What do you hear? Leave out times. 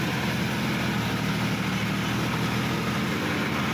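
Sonalika DI-50 RX Supreme tractor's diesel engine running steadily under load, heard from the driver's seat close to the exhaust stack, as the tractor works through a flooded, muddy paddy field.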